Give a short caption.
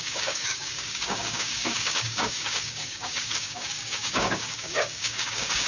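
Carrots sautéing in butter in a pan, a steady sizzle broken by frequent clicks and scrapes of a utensil stirring against the pan.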